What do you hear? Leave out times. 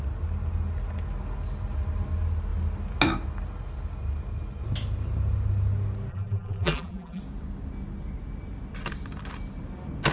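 Home cooking at a gas stove: a low steady hum with scattered sharp clicks and knocks, about ten in all, as fish cake sheets go into a pot of tteokbokki simmering on the burner.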